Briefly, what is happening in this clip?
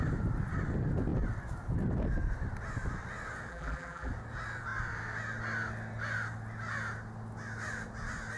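A large flock of American crows cawing, many calls overlapping without pause.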